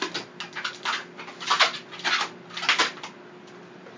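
A latex 260 modelling balloon squeaking in a series of short, irregular squeaks as it is twisted and rubbed by hand into a friction-held pinch twist at its end.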